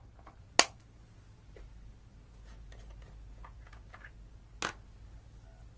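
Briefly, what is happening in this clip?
A few sharp clicks and taps from plastic makeup containers and a scraping tool being handled over glass dishes.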